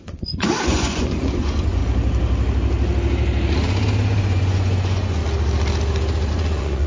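A vehicle engine is started about half a second in and then runs steadily with a fast, even low pulse.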